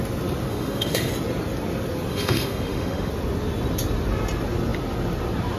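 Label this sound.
spatula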